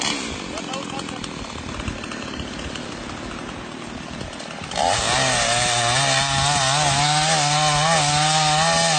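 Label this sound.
chainsaw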